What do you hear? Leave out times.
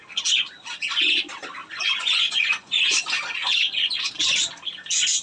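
Birds chirping and squawking in a dense, busy chatter of short, sharp calls, with a few short, low, raspy calls mixed in.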